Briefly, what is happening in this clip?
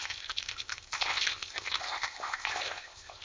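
Shallow water splashing and trickling in irregular bursts as a person wades through it.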